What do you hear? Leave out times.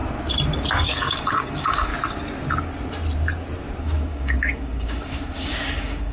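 Milk mixed with yogurt starter being poured in a thin stream into glass jars, faint liquid trickling and dripping, with a few light clicks and taps.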